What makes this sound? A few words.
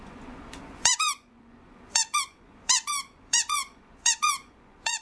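squeaky toy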